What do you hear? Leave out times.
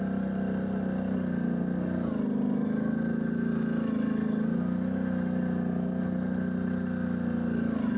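Can-Am Outlander ATV engine running while riding: a steady drone whose pitch rises and dips as the throttle is worked.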